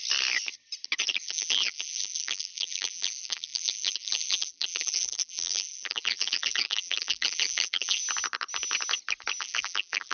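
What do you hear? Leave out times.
Swiftlet lure-call recording: dense, rapid twittering and clicking of swiftlet calls, the 'tarik' (attraction) and 'inap' (roosting) sounds mixed in stereo, with a thin steady high tone running through it.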